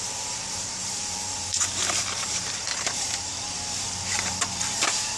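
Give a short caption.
Sharp clicks and knocks of a hard plastic battery blister pack being handled.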